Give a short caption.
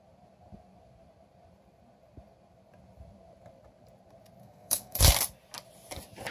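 Mostly quiet room tone with a faint steady hum and a few soft clicks.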